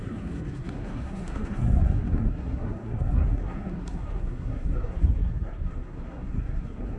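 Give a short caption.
Outdoor ambience on a riverside footpath: a steady low rumble of distant engines.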